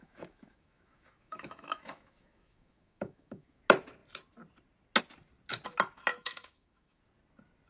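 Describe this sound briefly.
Hatchet chopping and splitting fatwood kindling on a wooden chopping block: sharp, irregular chops and knocks, some coming in quick pairs.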